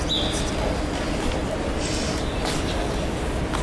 Frankfurt Airport (FRA), Frankfurt am Main, Deutschland - Airport of the Birds, Terminal 1, Hall B
During the Corona times there is not much traffic at the airport. The birds took over. Sometimes a crew crosses the hall, some passengers wait to drop their baggage, sometimes even with children. Or disabled people in wheel chairs are waiting for help, some talk to him, some noises in the background.